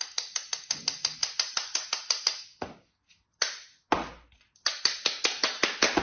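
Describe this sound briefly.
A block of kinetic sand being sliced with a small blade.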